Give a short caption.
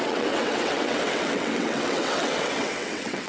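EN57AL electric multiple unit approaching and running past on the rails.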